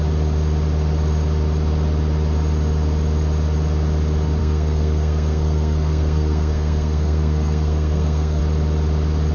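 Steady drone of a Van's RV-7A's piston engine and propeller heard inside the cockpit in flight, holding one pitch throughout.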